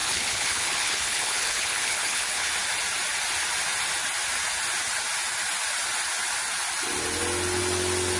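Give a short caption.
Compressed air hissing loudly out of an air compressor tank's pull-ring pressure relief valve.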